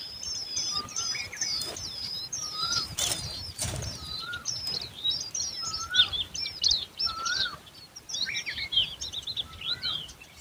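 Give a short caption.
Tailorbird nestlings begging in the nest: faint, thin, high chirping that goes on almost without pause.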